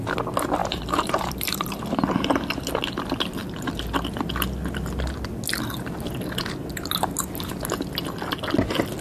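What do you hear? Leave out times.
Close-miked eating sounds: biting and wet chewing of raw salmon, soft rice noodles and crunchy shredded green papaya salad, with short sharp crunches scattered throughout.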